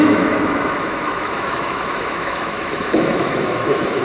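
H0-scale model freight train running along the layout track with a steady running noise, with a brief louder sound right at the start and a single click about three seconds in.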